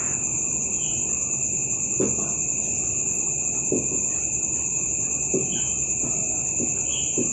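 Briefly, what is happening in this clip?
Crickets trilling steadily and high-pitched, with faint scattered taps of a marker writing on a whiteboard.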